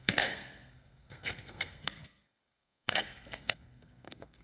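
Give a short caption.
Scattered knocks, clicks and scraping handling noises.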